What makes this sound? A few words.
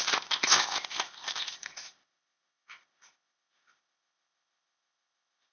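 card pack wrapper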